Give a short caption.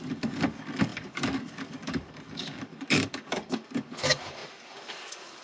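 Hands handling the cords and fittings on top of a plastic sink-pump basin: irregular clicks, taps and scraping, with no pump running.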